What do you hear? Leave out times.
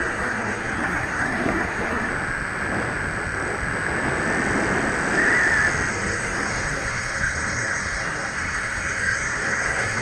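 Airflow buffeting the microphone of a camera riding on a ParkZone Radian electric RC glider in flight, over a steady high whine from its electric motor and propeller.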